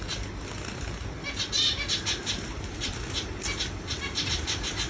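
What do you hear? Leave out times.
Finches bathing in a shallow saucer of water: quick bursts of splashing and wing-fluttering in the water, coming in clusters with short pauses between, over a low steady rumble.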